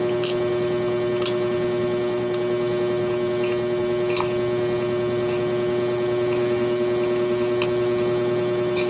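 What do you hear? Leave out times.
A steady electrical hum holding one pitch, with a few faint small clicks scattered through it.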